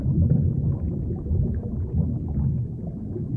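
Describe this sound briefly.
Steady, muffled low rumble of moving water picked up by an underwater camera submerged in a stream.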